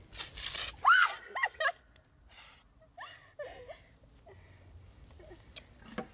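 Girls shrieking and squealing in a play fight, with short noisy bursts in between, the loudest a high rising squeal about a second in.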